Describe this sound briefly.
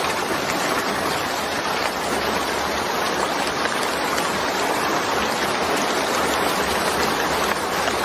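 Steady rain falling onto a wet surface, a dense, even hiss that holds unchanged throughout.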